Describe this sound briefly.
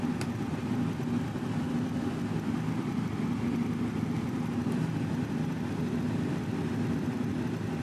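Steady low mechanical rumble with a constant hum, unchanging throughout, with a few faint ticks.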